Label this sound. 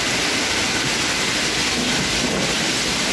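hiss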